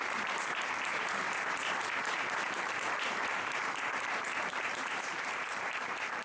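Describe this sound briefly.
Audience applauding after a performance, dense clapping that slowly fades.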